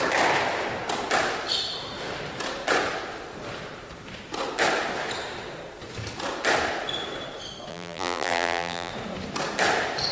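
A squash rally: the ball is struck by rackets and hits the walls, sharp cracks roughly once a second, each with a short smear of echo. Between the hits come brief high squeaks of shoes on the wooden court floor.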